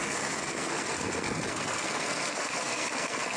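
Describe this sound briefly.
Engine of a homemade mini-tractor running steadily as the tractor drives along.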